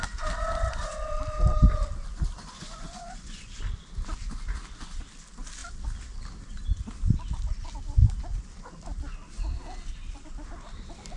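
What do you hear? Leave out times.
A flock of free-range chickens clucking.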